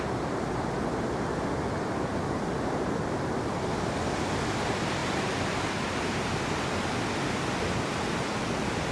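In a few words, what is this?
river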